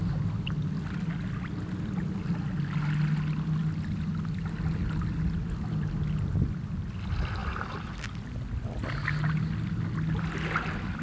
Sveio, Norwegen - Norway, Keksje, waves, in mild wind
At the stoney coast of the Bomlafjord on a mild windy summer morning. In the distance a plane crossing the sky.
international sound scapes - topographic field recordings and social ambiences